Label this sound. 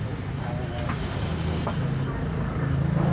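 hum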